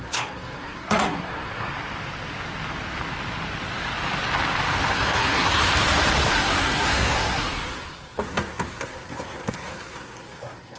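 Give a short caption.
A car drives up and comes to a stop.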